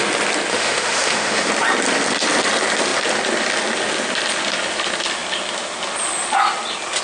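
Bachmann GWR 4500 Prairie tank model locomotive running on the track with its train, a faint whirr with scattered light clicks of the wheels on the rails, fading away over the second half as the train moves off.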